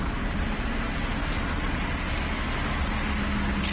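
Steady low rumble of a vehicle idling, heard from inside the car's cabin.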